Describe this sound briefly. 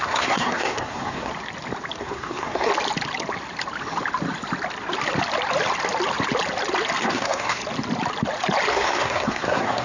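Rubber boots wading through shallow, muddy water: irregular sloshing steps with some sharper splashes.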